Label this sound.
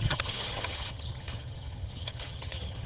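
footsteps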